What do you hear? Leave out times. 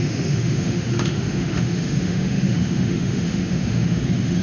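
Passenger train cars rolling slowly past, a steady low rumble of steel wheels on the rails.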